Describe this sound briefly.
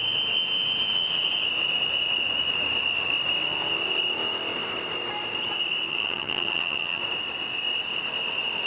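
A steady high-pitched whistling tone over the noise of road traffic.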